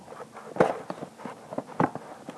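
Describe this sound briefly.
Irregular clicks, scrapes and crinkles of toy packaging being handled as small toy figures are worked free from it.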